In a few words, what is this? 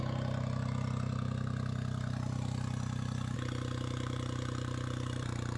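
car engine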